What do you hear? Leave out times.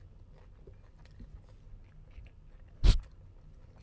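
Close-miked chewing and crunching of fried street food (fishballs, kwek kwek, chicken skin) eaten off bamboo skewers, with scattered sharp clicks.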